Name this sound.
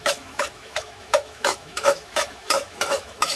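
spoon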